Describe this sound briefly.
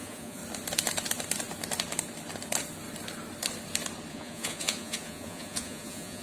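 A paper yeast sachet crinkling and being tapped, with scattered sharp, irregular ticks as dry yeast granules are shaken out into a small ceramic bowl, over a steady low hum.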